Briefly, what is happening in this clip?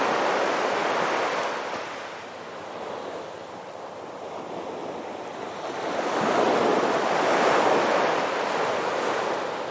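Ocean surf breaking on a beach.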